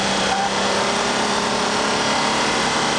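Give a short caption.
Nissan 350Z's 3.5-litre V6 engine at full track pace.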